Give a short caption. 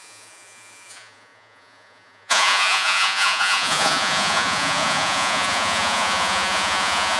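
Harley-Davidson Electra Glide's air-cooled V-twin engine: a few soft clicks.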